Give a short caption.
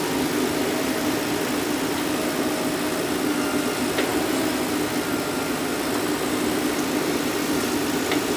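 Diesel engines of a JCB 3DX backhoe loader and a farm tractor running at a steady pitch, a constant drone with a few faint clicks.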